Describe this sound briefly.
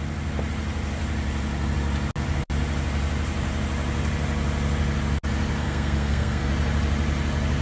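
Fishing boat's engine running steadily, a low drone with a steady hum.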